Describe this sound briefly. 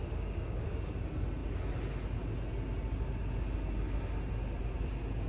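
Steady low rumble of an MTR Kwun Tong Line C-train, heard inside the passenger car as it runs on the track and slows to a stop at a station.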